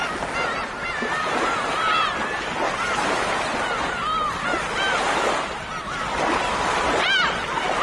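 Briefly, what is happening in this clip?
A flock of gulls calling, many short arched cries overlapping with no pause, over a steady wash of surf.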